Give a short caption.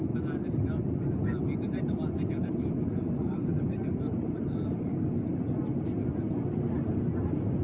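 Airliner cabin noise: a steady low roar of engines and rushing air, with passengers' voices talking faintly over it.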